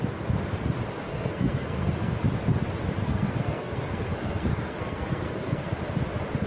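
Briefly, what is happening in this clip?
Steady background hiss with irregular low rumbling from air buffeting the microphone.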